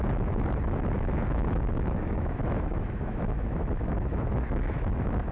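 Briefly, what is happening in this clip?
Loud, steady wind buffeting the microphone of a camera riding on a moving road bike.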